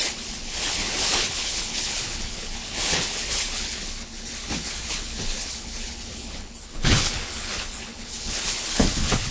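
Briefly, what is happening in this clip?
Thin plastic produce bags rustling and crinkling as groceries are handled, with a few soft knocks.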